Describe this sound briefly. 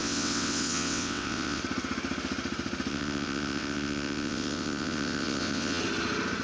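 Quad (ATV) engine running while driving off-road.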